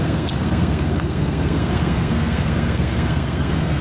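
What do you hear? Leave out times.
SUV engines idling steadily, with voices talking faintly in the background.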